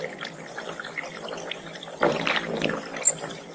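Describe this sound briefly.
Water trickling and splashing in a small bird pond, in irregular little splashes.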